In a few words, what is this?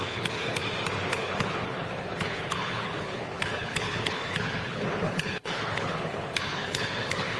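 wood chisel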